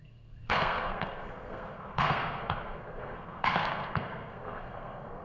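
Three shotgun shots about a second and a half apart, each rolling off in a long echo, with a fainter second report about half a second after each.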